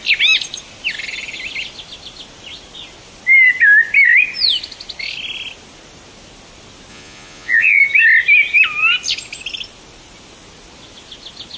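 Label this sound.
bird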